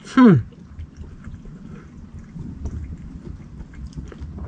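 A woman's short "mmm" of appreciation as she tastes her food, falling steeply in pitch, then faint small clicks of a fork on a plate.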